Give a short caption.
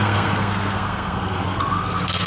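Socket ratchet clicking in short runs as a rocker-arm nut on a Chevy 350 small-block is snugged down to take up the pushrod slack. Behind it, steady road-traffic noise and a siren wailing up and down.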